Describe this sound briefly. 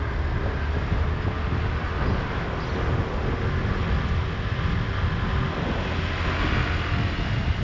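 Motor scooter engine running as it rides along.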